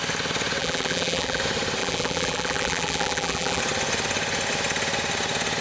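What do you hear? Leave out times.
Small engine of an Iron Horse two-wheeled walk-behind motor plough running steadily as it pulls the plough through the soil.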